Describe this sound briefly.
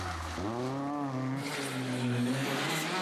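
Rally cars driven flat out on a stage, one after another: engines revving hard, the pitch climbing and dropping sharply again and again with gear changes and lifts off the throttle, with tyres skidding on the tarmac.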